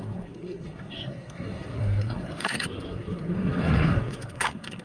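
Light metallic clinks and clicks of steel gears and timing-chain parts being handled inside an open Bajaj Pulsar crankcase, with two sharp clicks in the second half, over a steady low rumble.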